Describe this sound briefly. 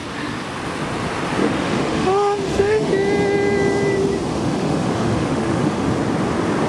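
Ocean surf.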